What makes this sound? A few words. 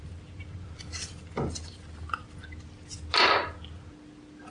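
bench grinder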